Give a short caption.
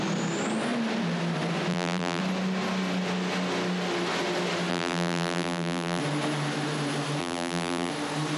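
Turbocharged diesel Super Farm pulling tractors running hard at full throttle, loud.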